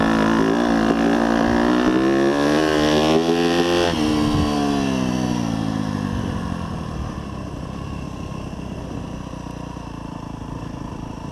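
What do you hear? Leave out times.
2024 Yamaha YZ250F's four-stroke single-cylinder engine being ridden.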